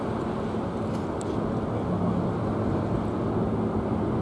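Red Funnel car ferry's diesel engines running as the ship moves slowly across the harbour: a steady low rumble with a faint steady drone that grows a little stronger about halfway through.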